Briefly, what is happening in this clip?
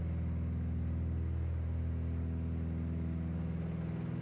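The twin piston engines and propellers of a Cessna 310D in the climb after takeoff, heard inside the cockpit.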